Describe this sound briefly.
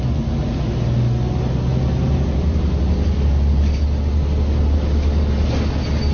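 Scania N94UD OmniCity double-decker bus heard from inside the saloon while driving: a loud low engine drone with the ZF automatic gearbox whining above it, the whine sliding up and down in pitch as the bus speeds up, changes gear and slows. Short rattles from the body now and then.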